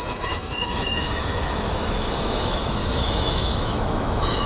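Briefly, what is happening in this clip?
Double-stack intermodal freight train rolling past with its wheels squealing on the rail: several steady high-pitched tones over a low rumble.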